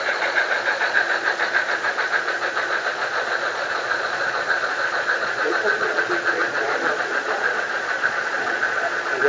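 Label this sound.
model train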